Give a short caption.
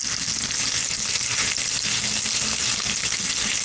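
Sliced onion, carrot and yellow pepper sizzling in hot oil and butter in a frying pan, with a wooden spoon scraping and knocking against the pan as the vegetables are stirred.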